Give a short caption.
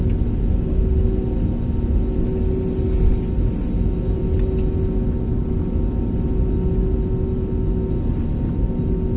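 Jet airliner taxiing after landing, heard from inside the passenger cabin: the engines at taxi idle give a steady low rumble with a constant hum, and a few faint clicks are heard now and then.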